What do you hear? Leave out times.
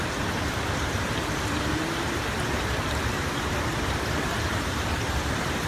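Steady rush of water pouring through the canal lock's gate sluices as the lock chamber fills.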